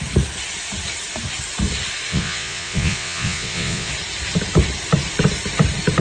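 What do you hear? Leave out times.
Ground meat sizzling in a skillet.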